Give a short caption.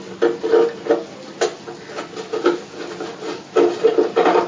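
A screwdriver turning screws out of a gas stove's burner mount, giving quick metal clicks and a squeaky rasp.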